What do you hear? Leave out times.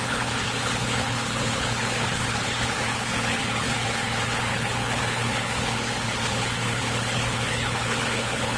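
John Deere C670 combine harvester running steadily while cutting and threshing oilseed rape: a constant engine and machinery hum.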